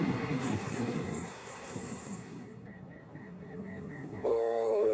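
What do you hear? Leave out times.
V/Line N class diesel locomotive running past with engine and wheel noise.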